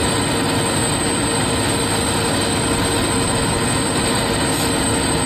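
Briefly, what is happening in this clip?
Terex T560 truck crane running steadily while its hook is lowered on the hoist cable: an even engine drone with a steady hum running through it.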